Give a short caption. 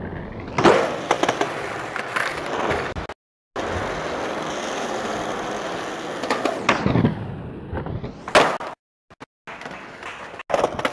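Skateboard wheels rolling on concrete, with sharp clacks of the board popping and landing. Several clips are cut together, so the rolling stops and restarts abruptly a few times.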